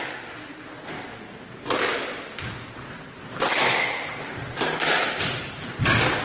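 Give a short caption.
Squash rally.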